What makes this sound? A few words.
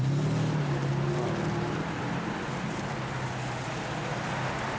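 car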